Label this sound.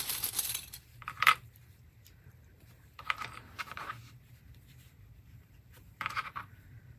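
sewing clips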